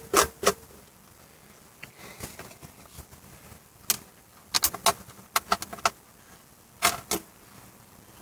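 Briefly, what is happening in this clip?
Scattered light clicks and taps in small clusters: screws and plastic trim of a car's center console being handled and fitted back in by hand.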